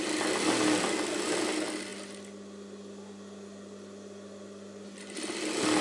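Industrial sewing machine stitching a joining seam across two fabric strips, in two runs of about two seconds each: one at the start and one near the end. The motor hums steadily in the pause between.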